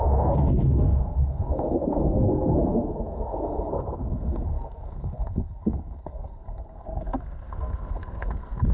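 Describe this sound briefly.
Muffled water sloshing and gurgling, with scattered knocks, as picked up by a camera in a waterproof housing during spearfishing.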